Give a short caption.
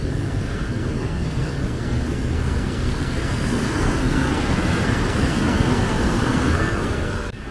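Steady motor traffic noise.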